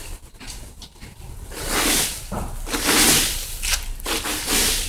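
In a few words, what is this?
leaves rustling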